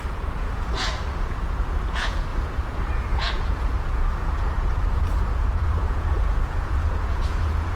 river Savinja, Celje, Slovenia - autumn evening
bats, dry leaves, plane trees, walkers, grey heron, water flow ...